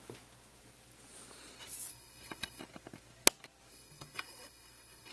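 Handling noise from a hand holding a tablet: a few small taps and clicks around the middle, the loudest a single sharp click about three and a half seconds in, over a faint low room hum.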